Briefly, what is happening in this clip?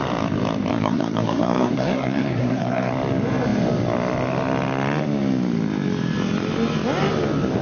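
Small single-cylinder pit bike engines revving hard and falling back as riders hold wheelies, the pitch rising and dropping with the throttle over and over. At times two bikes are heard at once.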